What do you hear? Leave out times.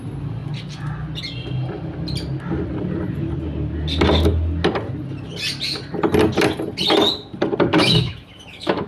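A padlock being unlocked and worked off the iron hasp and sliding bolt of an old wooden door: a string of sharp metal clicks, clanks and key rattles. Small cage birds chirp faintly.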